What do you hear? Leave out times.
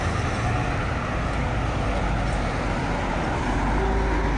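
City street traffic.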